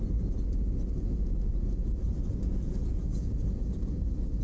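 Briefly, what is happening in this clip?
Airbus A320-family airliner rolling out on the runway after touchdown, heard from inside the cabin: a loud, steady low rumble of the wheels on the runway and the engines, with the spoilers up.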